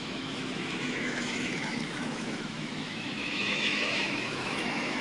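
Steady rushing engine and road noise of a passing vehicle, growing louder about three and a half seconds in.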